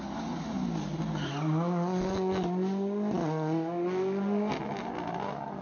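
Ford Fiesta rally car's engine slowing into a hairpin, then accelerating hard out of it. Its pitch falls, then climbs and drops abruptly twice as it shifts up, with a few sharp cracks in the middle.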